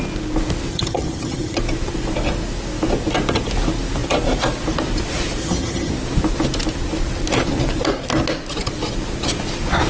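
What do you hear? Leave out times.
Scattered small clicks and taps of a RAM module being handled and pressed into a memory slot on an Apple G4 Cube's logic board.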